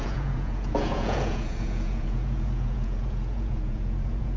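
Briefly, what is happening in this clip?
Supercharged 6.2-litre HEMI V8 of a 2023 Dodge Charger Hellcat Redeye Jailbreak idling with a steady low rumble.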